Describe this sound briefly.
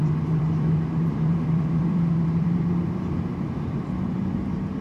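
Cabin drone of a Boeing 737-800 taxiing, its CFM56-7B jet engines turning at low thrust.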